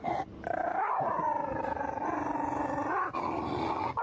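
A dog giving a long, wavering howl-like cry with a growly edge, its pitch rising and falling, and breaking off briefly about three seconds in.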